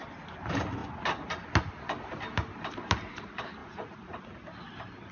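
Basketball being dribbled: a few hard bounces about one and a half to three seconds in, with lighter taps and scuffs between.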